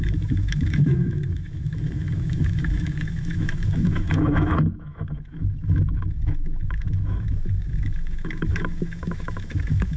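Muffled underwater noise on a diving camera: a dense low rumble with many short knocks, its higher hiss dropping away about four and a half seconds in.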